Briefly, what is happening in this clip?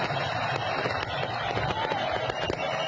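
Fireworks going off: many sharp pops and crackles over a steady, dense noisy din.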